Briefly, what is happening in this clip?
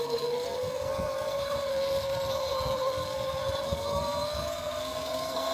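Electric drive whine of an E-Ride Pro SS e-bike under way: one steady tone that slowly rises in pitch as the bike speeds up, over a low rumble of wind on the microphone.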